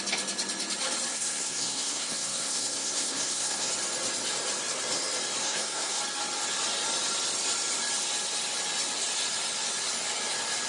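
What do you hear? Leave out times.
Wood-Mizer LT15 portable band sawmill running, its band blade cutting along a log with a steady sawing noise.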